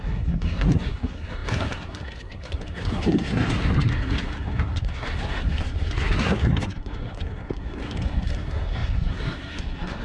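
Mountain bike rolling over wooden slat features and then dirt track, with repeated knocks as the tyres cross the boards over a steady rumble and wind rushing over the microphone.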